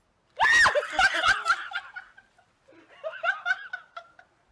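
A woman gives a sudden loud cry about half a second in, startled by a large fake spider, then breaks into bursts of laughter, with a second run of laughing near the end.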